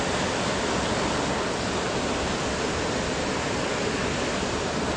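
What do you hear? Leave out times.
Steady rush of a fast-flowing river, an even, unbroken noise of water that is deepest in the low range and never lets up.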